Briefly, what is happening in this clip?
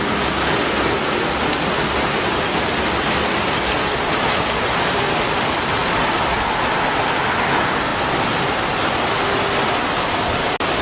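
A two-tiered park fountain, its many arcing jets and water-spouting dog sculptures splashing into the basin: a steady, even rush of falling water.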